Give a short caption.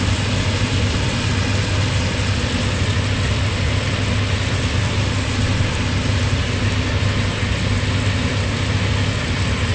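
Duck meat and celery sizzling in a hot wok.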